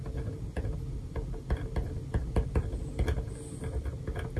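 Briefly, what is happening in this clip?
Pen writing on paper: faint, irregular light ticks and scratches as short words are written in small handwriting.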